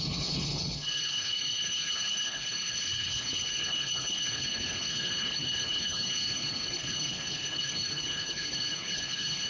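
High-speed train arriving at an underground platform and slowing to a stop behind the platform screen doors. About a second in, a steady high-pitched squeal of several tones sets in and holds over a low rumble.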